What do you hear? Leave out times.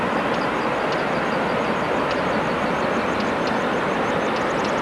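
A few short, high bird chirps over a quiet background.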